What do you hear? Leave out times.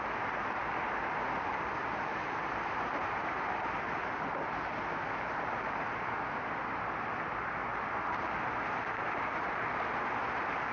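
Steady road traffic noise: the continuous hiss and rumble of many cars passing, with no single vehicle standing out.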